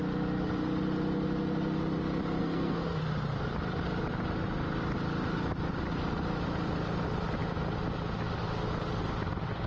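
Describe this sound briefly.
A 1951 Vincent Comet's 500 cc single-cylinder four-stroke engine running under way on the open road.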